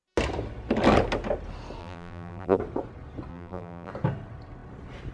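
Cub Cadet CC999ES walk-behind lawn mower being tipped onto its side on a work table: a loud scraping clatter about half a second in, then a few separate knocks and clunks as it settles.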